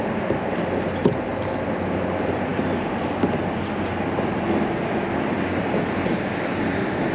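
Steady rumble of highway traffic crossing a bridge ahead, with a couple of light knocks.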